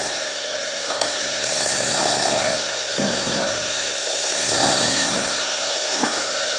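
Steel shovels scraping and digging into soil and rubble, a rasping sound that comes in repeated strokes, with an occasional sharp clink.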